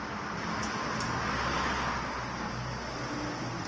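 Steady vehicle or traffic noise with a low hum, swelling slightly in the middle, and a couple of faint clicks about a second in.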